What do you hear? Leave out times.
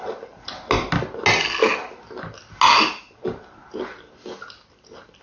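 Close-miked chewing and mouth sounds of a person eating fried plantain and vegetables in pepper sauce, irregular and moist, with occasional sharper clicks of a fork against the plate.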